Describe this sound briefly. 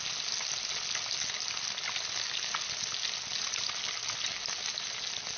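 Fish steaks frying in hot oil in a black iron wok: a steady sizzle with fine crackling throughout.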